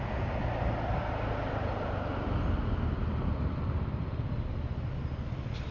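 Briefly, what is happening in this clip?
Honda PCX scooter's single-cylinder engine running under the rider, with wind rushing over the microphone.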